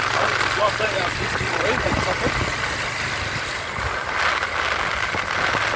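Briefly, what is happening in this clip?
Street sounds: a vehicle engine idling with a steady low hum that comes and goes, with people's voices talking nearby.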